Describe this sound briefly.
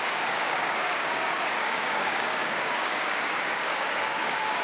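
Large audience applauding, a steady, sustained wash of clapping.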